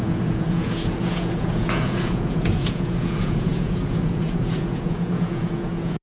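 Steady low rumble of tyre and road noise inside a Tesla Model 3's cabin, with a constant hum and a few faint ticks. It cuts off abruptly near the end.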